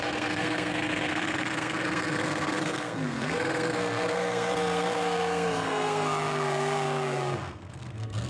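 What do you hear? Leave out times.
Pickup truck engines at full throttle pulling a weight-transfer sled. The first truck's engine runs high.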